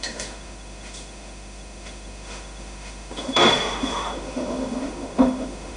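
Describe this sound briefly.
Ceramic clinks of glaze pots and brushes handled on the workbench.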